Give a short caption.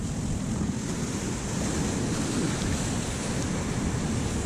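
Sea surf washing against shore rocks, with wind buffeting the microphone.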